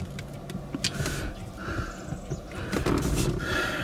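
Scattered light clicks and rubbing from a plastic car phone mount as the phone in its holder is swivelled on the mount's joint.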